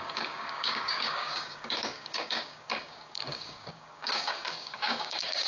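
Irregular clicks and taps from a hand working the control panel of a Whirlpool washing machine, over a faint steady hum.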